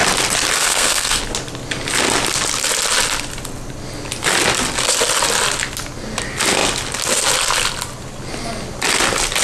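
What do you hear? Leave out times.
Plastic zip-top bag and disposable plastic glove crinkling in repeated bursts as handfuls of chopped green onions are scooped from a stainless steel bowl into the bag.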